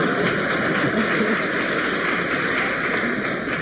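Theatre audience applauding and laughing, a dense steady clatter of clapping that dies away near the end.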